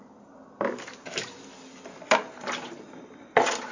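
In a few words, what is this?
water splash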